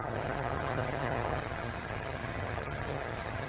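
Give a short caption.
Steady low rumble and running noise of a moving Israel Railways passenger train, heard from inside the carriage.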